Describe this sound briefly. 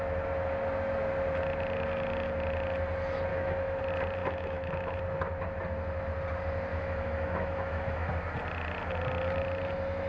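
Caterpillar hydraulic excavator's diesel engine running under load as it digs, swings and loads coal into a dump truck.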